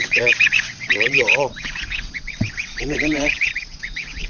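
Domestic goslings peeping: a continuous run of short, high-pitched peeps, several a second, from a small group of young geese.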